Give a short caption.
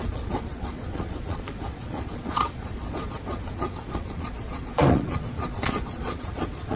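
Slime being squished and mixed by hand, faint.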